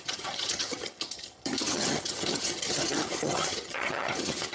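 Cardboard shipping box being pulled open by hand, its flaps tearing loose and crinkling in irregular rustling scrapes, with a short pause about one and a half seconds in.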